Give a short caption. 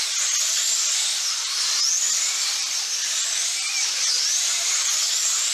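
1/24 scale GTP slot cars racing, their small electric motors whining high over a steady hiss. The pitch rises and falls again and again as the cars speed up on the straights and drop off into the turns.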